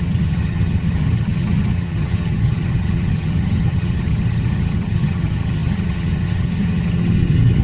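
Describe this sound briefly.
Inboard motorboat engine running steadily under way, a low even engine note heard from on board.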